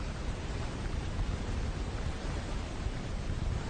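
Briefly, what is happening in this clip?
Loud, steady white-noise track without pitch or breaks, heavier in the low end: the masking layer of a subliminal affirmation recording.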